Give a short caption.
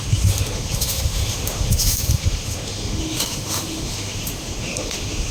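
Small wood fire being lit and fed with dry sticks: scattered snaps and crackles over a low, uneven rumble that swells and fades several times.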